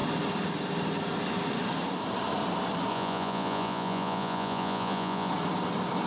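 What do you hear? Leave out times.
Airliner cabin noise in flight: steady engine and airflow noise, even and unbroken, with a few faint steady tones running through it.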